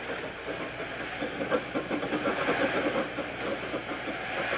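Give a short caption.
A hand-worked deck windlass on a sailing fishing boat clattering irregularly as the crew haul in a line, over a steady hiss.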